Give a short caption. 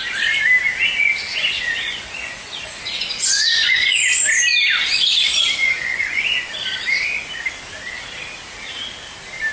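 Birds chirping and calling in busy, overlapping bursts of short high notes, with a couple of brief lulls.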